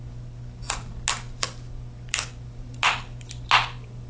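Sharp, irregular clicks and taps, about seven in four seconds, from a small cable plug knocking against a smartphone's case as it is fumbled toward the port.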